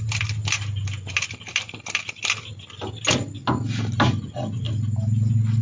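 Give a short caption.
Hydraulic bottle jack being worked by its steel handle to raise a vehicle's rear axle.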